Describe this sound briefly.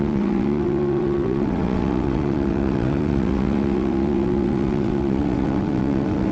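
KTM 1290 Super Duke R's V-twin engine pulling hard under full throttle, its pitch climbing steadily.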